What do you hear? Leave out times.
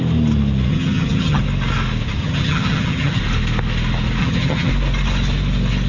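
Nissan R33 Skyline's engine revving up and down over and over.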